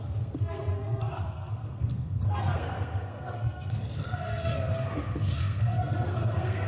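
Live court sound of a futsal match: the ball being kicked and bouncing on the hardwood floor, with a few sharp knocks, and players' shouts echoing in a large, near-empty sports hall.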